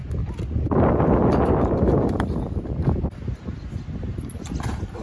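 Wind rumbling on a phone microphone, with a louder rush of noise from about a half to two seconds in and a few short knocks later on.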